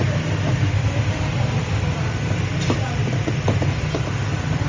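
Steady low rumble in the background, with a few light clicks and taps from a screwdriver working the screws of a plastic battery hold-down bar in a kids' ride-on car, most of them in the second half.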